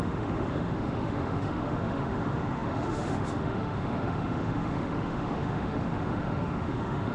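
Steady airliner cabin noise: an even, unbroken rushing drone, heaviest in the low end, with a faint steady tone above it.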